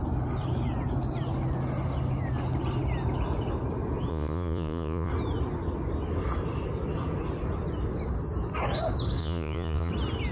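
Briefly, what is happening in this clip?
Outdoor field ambience: a steady high-pitched insect drone that breaks off briefly a few times, with birds chirping and calling over it and a low rumble underneath.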